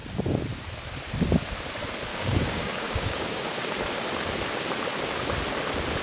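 Small pot of boiling hydrothermal water in a volcanic caldera, bubbling with a steady hiss that grows louder from about two seconds in. Wind buffets the microphone in the first second or so.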